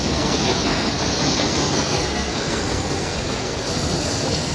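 Electric commuter train passing, a steady rumble of wheels on the rails.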